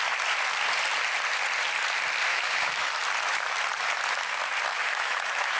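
A large auditorium audience applauding steadily after a talk.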